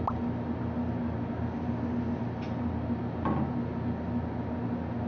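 A sharp click about a third of half a second in and a softer knock about three seconds in, over a steady low hum.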